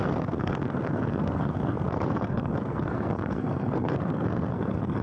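Steady wind rushing and buffeting on the microphone, over the running noise of a vehicle travelling along a concrete road.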